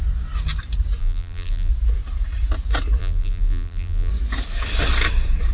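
Close mouth sounds of chewing crispy fried chicken wings and fries: scattered soft crunches, bites and smacks. About four and a half seconds in comes a short rustle of a hand in the takeaway food box, over a steady low rumble.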